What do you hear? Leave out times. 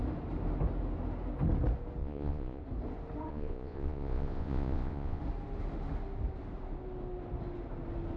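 New York City Subway R188 train on the 7 line running between stations.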